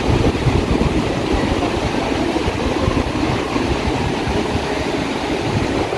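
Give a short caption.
Steady low rumble of wind buffeting the microphone, over the continuous rush of surf breaking on the beach.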